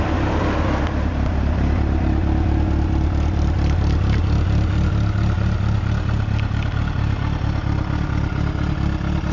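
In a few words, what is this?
motorcycle engine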